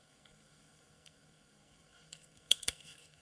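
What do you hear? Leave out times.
Pressed makeup being crushed and handled over a glass dish: scattered sharp clicks and taps of plastic cases and pans.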